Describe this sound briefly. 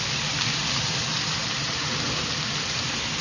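Beef steaks sizzling steadily in butter and oil in two skillets over gas flames turned up high for the final sear.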